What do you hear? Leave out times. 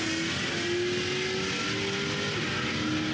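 Drag-racing cars' engines at the strip. One is held at steady revs.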